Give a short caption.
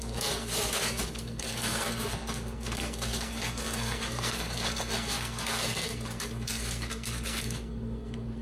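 Paper cookie bag and its pleated paper sleeve rustling and crinkling as cookies are pulled out by hand, with a few sharper crackles, over a steady low hum.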